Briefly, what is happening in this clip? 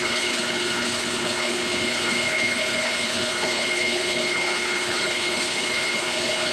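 An electric blower motor runs steadily, a constant rush of air with a whine made of several held tones.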